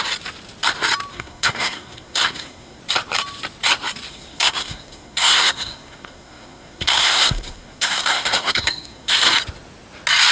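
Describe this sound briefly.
Small hand shovel scraping and carving packed snow, cutting out an igloo doorway.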